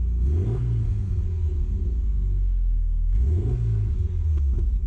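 Exhaust of a 1997 Rover Mini Cooper MPI with its 1275 cc four-cylinder A-series engine, idling steadily. The throttle is blipped twice, about half a second in and again about three and a half seconds in, and the revs rise briefly and fall back to idle each time.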